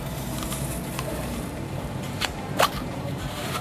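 A crisp apple being bitten into: two short, faint crunches about two and a half seconds in, over quiet room tone.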